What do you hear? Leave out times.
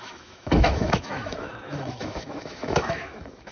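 Double-bladed axe splitting a firewood log round, four sharp strikes.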